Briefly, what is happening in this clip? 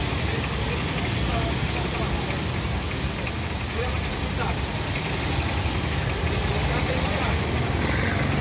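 Steady low rumble of idling engines and passing street traffic heard from inside a stopped truck's cab, with a vehicle horn tooting.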